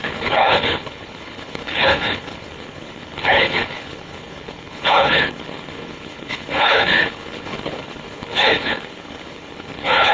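A man's heavy, gasping breaths from the exertion of burpee jumping jacks: seven forceful breaths, about one every second and a half.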